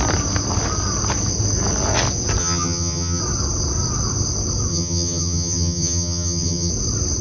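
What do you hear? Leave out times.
A steady, high-pitched insect chorus, one unbroken trill, with a few faint clicks now and then.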